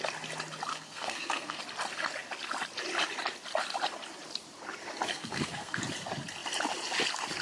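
An Irish Setter and an English Setter wading through shallow lake water, their legs splashing and sloshing with many short, irregular splashes.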